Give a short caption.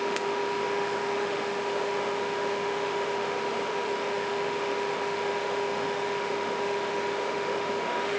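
TIG welding arc burning on stainless steel with pulse switched on.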